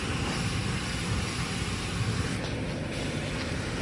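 Steady rushing hiss of water spraying against a car at a car wash, with a low rumble beneath, heard from inside the car.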